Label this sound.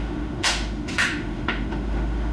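airsoft pistol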